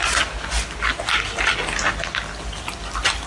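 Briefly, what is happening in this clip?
A golden retriever crunching dry kibble from a bowl, with irregular crunches over a low rumble.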